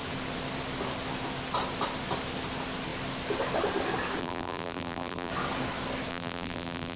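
Liquid sounds from fizzy, carbonated home-brewed kombucha over a steady hiss, with a few sharp clicks about two seconds in.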